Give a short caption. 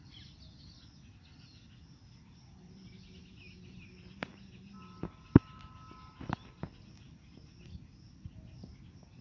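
Birds chirping faintly and sporadically over a steady low background noise.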